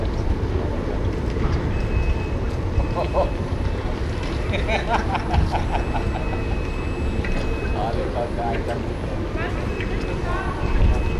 Marktplatz, Halle (Saale), Deutschland - walking
walking around on Marktplatz, Halle, Sunday evening in October. Trams and people.
(Sony PCM D50, Primo EM172)